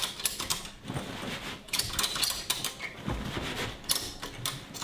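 Ratchet strap being cranked tight, its pawl clicking rapidly in bursts with short pauses as the webbing is reefed down over a loaded bag.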